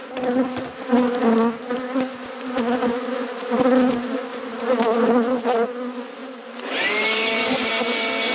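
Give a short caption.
Honeybees buzzing around the hives, wavering in pitch as they fly past.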